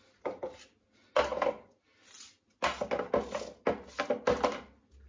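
Kitchen knife cutting through a small watermelon's rind and flesh: a series of short cutting strokes, sparse at first and then coming quickly between about two and a half and four and a half seconds in.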